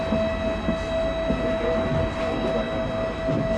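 Tram running, with a steady high-pitched electrical whine over a low rumble.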